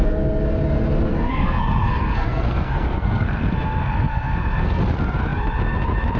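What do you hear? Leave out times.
Holden VS Commodore's standard V6 engine revving hard, heard inside the cabin while the car drifts.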